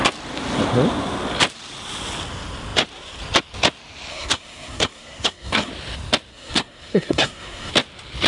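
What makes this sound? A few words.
firework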